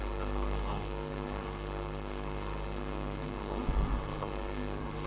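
Steady electrical mains hum with a stack of overtones, picked up by the recording setup, with a few faint short clicks.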